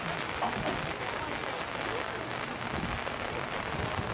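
Steady patter of rain, with many fine drop ticks. Faint voices of people nearby are heard under it.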